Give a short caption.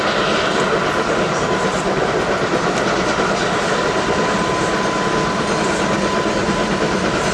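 Two SBB C 5/6 'Elefant' four-cylinder compound 2-10-0 steam locomotives double-heading a train uphill, their exhaust and rolling noise a dense, steady rumble that grows louder as they come closer.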